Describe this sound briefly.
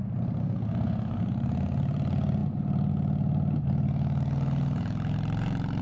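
Motorcycle engine approaching and passing close, loud.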